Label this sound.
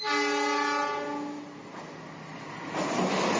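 train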